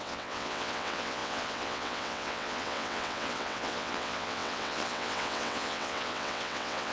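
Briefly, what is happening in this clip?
Heavy rain beating steadily on the fabric of a Vantagon one-touch tent, heard from inside.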